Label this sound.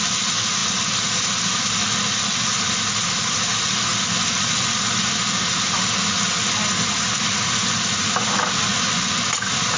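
frying food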